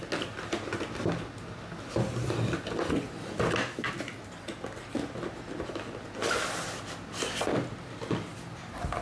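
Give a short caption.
A cardboard product box being opened by hand: the seal sticker is peeled off, the lid is lifted and the packaging handled, giving scattered short rustles, scrapes and taps, a few of them louder.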